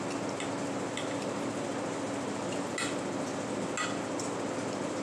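Knife and fork clinking and scraping against a ceramic plate while cutting meat: a few light clicks, then two sharper clinks about two and a half and three and a half seconds in. A steady hum runs underneath.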